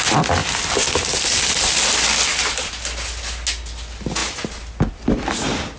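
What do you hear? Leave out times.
Plastic shrink-wrap being torn off a 16-inch MacBook Pro box along its pull tabs and pulled away, crackling and crinkling in two long stretches.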